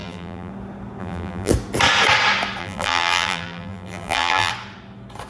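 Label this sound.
water tap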